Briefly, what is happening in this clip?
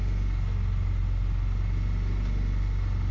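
Small motorboat's engine running steadily under way, a loud, even low drone with the rush of water and air over it.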